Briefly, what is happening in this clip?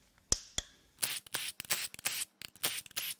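Connecting-rod cap bolts on a Ford 2.7 EcoBoost V6 being cracked loose with a breaker bar.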